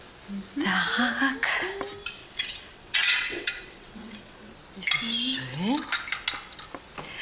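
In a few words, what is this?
cutlery and dishes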